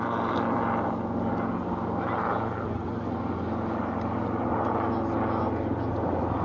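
A steady low hum made of several steady tones, with distant voices over it.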